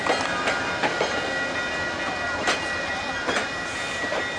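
VIA Rail passenger cars rolling slowly past at close range as the train pulls out, with a steady rumble and a handful of irregular clacks as the wheels pass over rail joints. A faint steady high whine sits over it.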